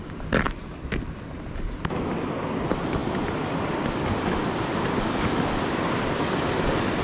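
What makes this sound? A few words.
river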